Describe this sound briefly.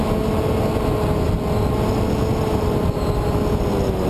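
Onboard sound of an EPP foam model plane's motor and propeller.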